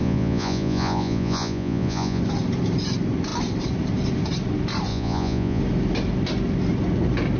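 Metal ladle scraping and clanking against a steel wok as fried rice is stirred and tossed, in irregular strokes about once or twice a second, over a steady low rumble.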